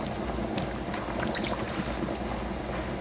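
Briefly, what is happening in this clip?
Pot of soup boiling, a steady bubbling with scattered small pops and splashes as pieces of potato are dropped into the broth.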